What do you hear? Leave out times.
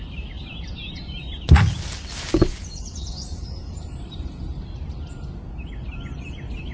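A few light taps as small model pieces are set down, over faint bird chirps.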